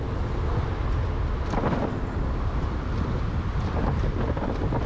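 Steady wind rumble on the microphone, with road noise, from riding an electric scooter through city traffic.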